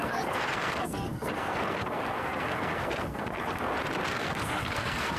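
Strong wind buffeting the microphone, a loud, steady wind noise with no break.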